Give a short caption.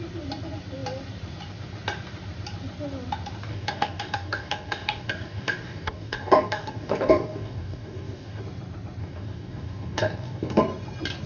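Metal spoon scraping and clinking against a metal cooking pot as leftover chicken qorma is scraped in and stirred, with repeated sharp clinks over a steady low sizzle of the curry frying in the pot.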